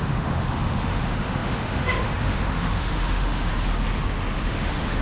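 Steady road traffic noise from passing cars, with one short horn toot about one and a half seconds in.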